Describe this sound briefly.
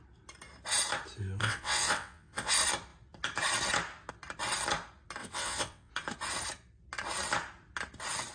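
Kitchen knife blade drawn repeatedly through the coarse carbide slot of a KitchenIQ Edge Grip 2-stage sharpener.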